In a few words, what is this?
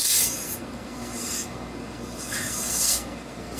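steam iron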